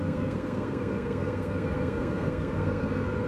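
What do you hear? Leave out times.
LPG engine of a Cat GP35N forklift running as the truck moves about.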